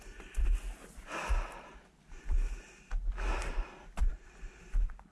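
A person breathing hard close to the microphone, a breath about once a second, winded from climbing over steep, rocky ground, with low thumps between the breaths.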